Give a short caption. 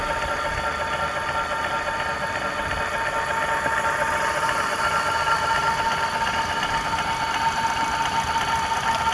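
Leaf 20-inch 48V 500W brushless geared front hub motor spinning its wheel freely under throttle with a steady whine.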